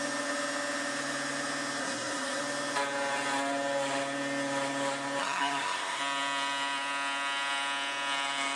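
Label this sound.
power tools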